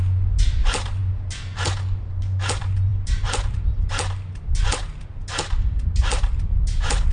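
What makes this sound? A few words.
airsoft gun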